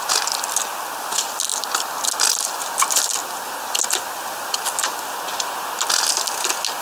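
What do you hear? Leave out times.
European greenfinches feeding at a window bird feeder: scattered sharp clicks and taps of beaks on seed and feeder.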